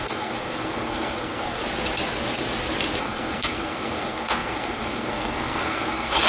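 Small, sharp clicks of bolts and the CPU cooler backplate being handled and fitted by hand. About half a dozen scattered clicks, the loudest a little under four and a half seconds in, then a brief rustle just before the end.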